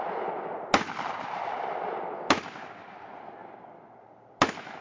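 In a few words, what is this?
gunshot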